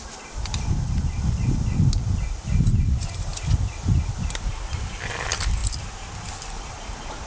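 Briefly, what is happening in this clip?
Plumber's PTFE tape being wrapped around a threaded metal pipe fitting by hand, faint crinkles and small clicks.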